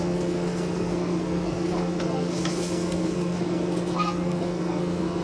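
Steady mechanical hum from a running machine, holding one low pitch throughout, with a few faint brief sounds around two and four seconds in.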